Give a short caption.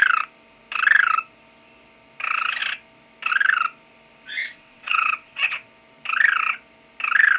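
Cockatiel mimicking a telephone ring.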